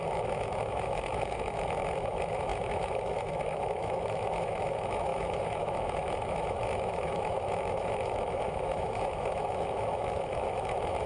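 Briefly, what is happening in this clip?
Steady rush of wind over a bicycle-mounted camera's microphone while riding at speed.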